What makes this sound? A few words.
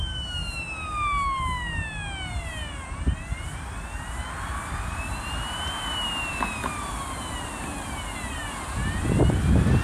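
fire engine siren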